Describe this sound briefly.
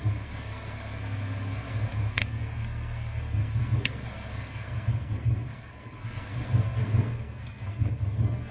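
A steady low hum, with a few light clicks from a small screwdriver working the screws of a disassembled smartphone.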